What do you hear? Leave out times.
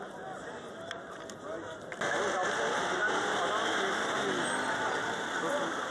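Indistinct chatter of a crowd of football fans walking, many voices overlapping with no clear words.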